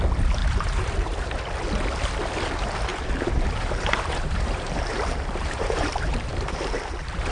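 Legs wading through shallow river water, sloshing and splashing with each step, over a low wind rumble on the microphone.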